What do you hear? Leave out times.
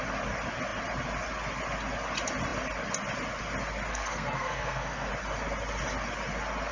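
Steady rushing background noise with no clear pitch, such as a fan, air conditioner or traffic hum, with a few faint soft clicks.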